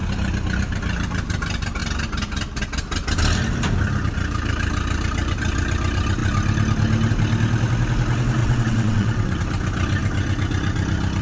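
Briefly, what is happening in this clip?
Tractor engine running steadily, its speed rising and falling a few times.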